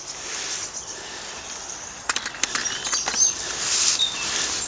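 A few light clicks and rustles of fishing tackle being handled at the bankside, with small birds chirping in the background.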